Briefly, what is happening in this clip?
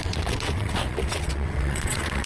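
Lincoln Town Car's 4.6-litre V8 idling through a new 2.5-inch cat-back exhaust with an H-pipe.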